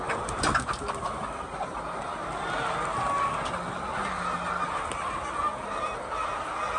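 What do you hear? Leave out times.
A large flock of laying hens clucking and chattering all together in a dense, steady din of overlapping calls.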